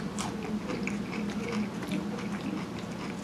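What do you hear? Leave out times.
Close-up mouth sounds of chewing a mouthful of seafood salad, with irregular wet clicks and light crunches. Light clicks of a plastic fork picking through the foam takeout container are heard along with it.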